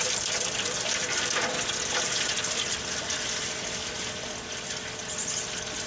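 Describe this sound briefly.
Water poured from a glass pitcher into an aluminium drip pan, splashing and trickling: filling the drip pan with water.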